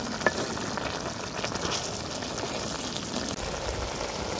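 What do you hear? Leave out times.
Risotto simmering and sizzling in stock in a cast-iron skillet over a wood fire, stirred with a wooden spoon, with scattered sharp clicks.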